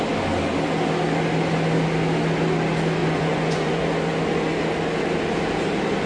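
Portable air scrubber's fan running steadily: a constant rush of air with a low hum.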